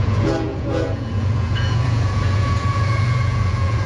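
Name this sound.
freight train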